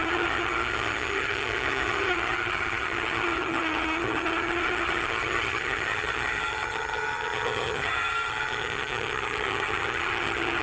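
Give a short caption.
Racing sportbike engine heard from on board at high revs, its note rising under acceleration and falling under braking, with quick gear changes breaking the pitch several times. A steady rush of wind runs underneath.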